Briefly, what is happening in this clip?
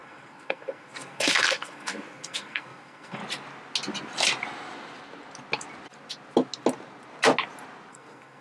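Handling noise of tools being fitted into a stiff leather sheath: a plastic bag around a multitool crinkling and small metal tools clicking against each other and the leather, in irregular clicks and rustles.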